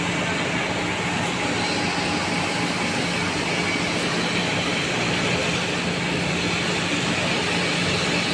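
Steady drone of running machinery, with a constant low hum and a faint high whine.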